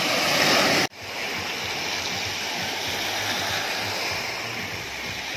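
Sea surf washing over a pebble beach, a steady rushing hiss of water. About half a second in it cuts out for an instant and comes back a little quieter.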